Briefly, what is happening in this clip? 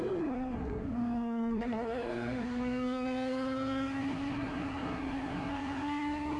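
Onboard sound of an F1000 formula car's 1000 cc motorcycle-derived engine at speed.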